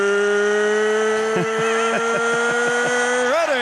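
A male ring announcer's voice holding one long, drawn-out shout of the word "ready", creeping slightly upward in pitch. The shout drops away near the end, over a hubbub of arena crowd noise.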